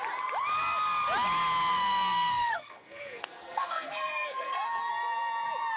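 A crowd of children shouting and cheering together, many high voices at once; the shouting breaks off for about a second just before the middle, then picks up again.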